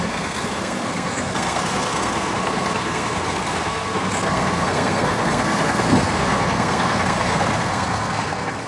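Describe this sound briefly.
A heavy truck's engine running steadily, powering its hydraulic log-loader crane as it lifts cut tree trunks.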